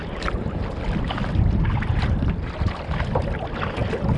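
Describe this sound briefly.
Water splashing and lapping along the bow of a Fenn Bluefin-S surfski under way on choppy sea, in many short irregular splashes. Wind rumbles low and steady on the microphone.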